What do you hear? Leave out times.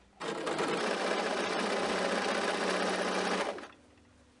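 Electric sewing machine stitching a hem through a wide hemmer foot.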